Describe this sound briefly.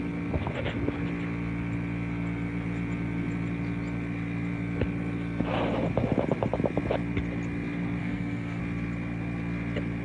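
Steady turbine drone of PZL W-3 Sokol helicopters, an even hum with several fixed pitches, with a few brief sharp clicks and chirps scattered through.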